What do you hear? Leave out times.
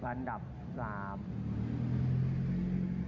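Engine of a race-prepared Mitsubishi pickup truck running as it drives slowly past close by.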